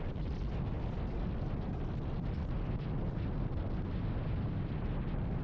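Lightning Rod's wooden roller coaster train running at speed through its course: a loud, steady rumble of the wheels on the wooden track mixed with heavy wind buffeting on the microphone.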